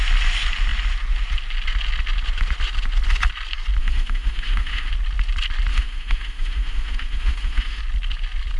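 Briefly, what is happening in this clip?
Mountain bike riding fast over a snowy, stony track: heavy wind rumble buffeting the microphone, with the tyres hissing and crunching over snow and gravel and the bike rattling and knocking over stones.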